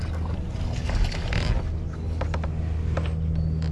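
Fishing reel being cranked while a jerkbait is worked on the rod, giving scattered clicks and creaks, over a steady low hum.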